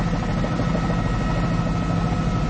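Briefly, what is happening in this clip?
Helicopter cabin noise in flight: the steady running of the engine and rotor, with a steady high whine over a low rumble.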